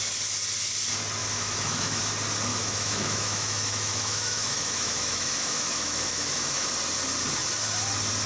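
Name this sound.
inkjet printer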